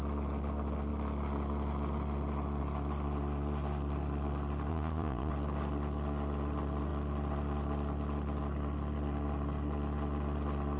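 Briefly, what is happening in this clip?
Propane-fuelled pulsejet engine on a go-kart running loudly with a deep, buzzing drone.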